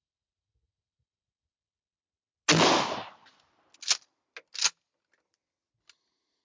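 Mossberg 590A1 pump-action shotgun firing a mini slug once, a sharp blast that rings out for nearly a second. Then the pump slide is racked back and forward, a quick run of sharp clicks, to chamber the next shell.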